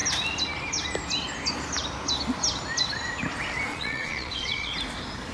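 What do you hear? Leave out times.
Many small birds chirping and twittering over a steady outdoor noise haze.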